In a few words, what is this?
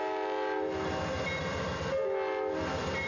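train horn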